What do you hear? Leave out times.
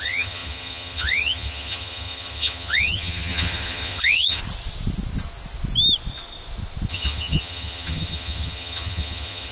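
Birds chirping.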